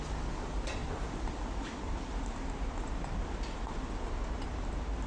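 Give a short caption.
Sparse faint ticks and pops from a hot metal ball cooling in a steaming wine glass of eggs, over a steady low rumble.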